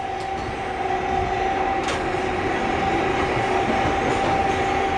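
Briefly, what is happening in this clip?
New York City 4-train subway car running on the rails, heard from inside the car.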